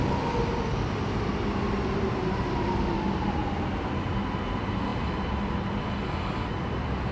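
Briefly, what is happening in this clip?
Alstom Metropolis metro train pulling into the platform and slowing to a stop: a steady rumble with an electric whine that falls in pitch as it slows.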